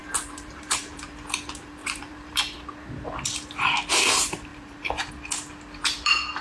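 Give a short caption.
Close-miked eating of sticky, sauce-glazed braised pork belly: wet chewing and lip-smacking in many short clicks and smacks, over a steady low hum.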